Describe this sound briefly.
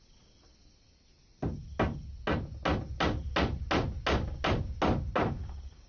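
Claw hammer driving nails into wooden floor-frame timbers.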